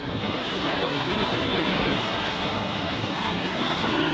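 Sea surf washing in over the shallows: a steady rushing of breaking waves that swells a little about a second in.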